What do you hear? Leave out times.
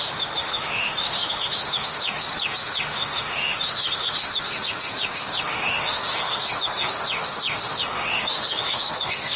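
A continuous chorus of birds chirping in the trees: many quick, high, falling notes overlapping without a break.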